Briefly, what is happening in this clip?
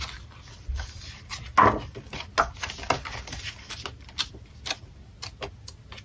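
Pages of a photo book being turned by hand: a scattering of soft paper flicks and light taps.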